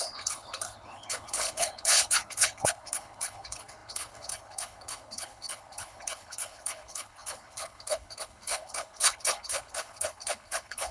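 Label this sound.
spray bottle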